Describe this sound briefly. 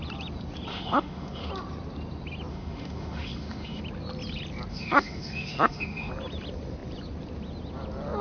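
Mallard ducklings peeping continually in short, high chirps. About seven sharp, louder sounds stand out above the peeping.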